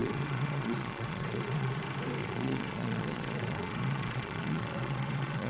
Altstadt-Nord, Köln, Deutschland - Cologne, Museum Ludwig, machines by Andreas Fischer
Inside the museum in the basement area - during an exhibition of sound machines by artist Andreas Fischer. Here a machine that starts to move as tehe visitor pulls a string. In the backgound of the dark room the word "Demut"
soundmap nrw - social ambiences, topographic field recordings and art places